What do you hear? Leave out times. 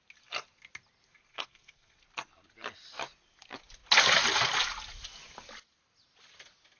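Water dripping and splashing at a wooden boat's side as a freshly caught fish is handled.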